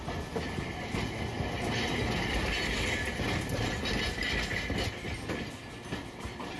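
Hiroden streetcar no. 1905, an old single-car tram, rolling past close by on wet street track. It makes a low rumble with wheels clicking over rail joints and points. It is loudest from about one and a half to four and a half seconds in, when a steady high tone sounds for a few seconds.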